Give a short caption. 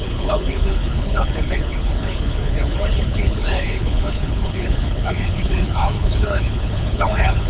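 Steady low road and engine rumble inside a moving car's cabin, under a man's speech.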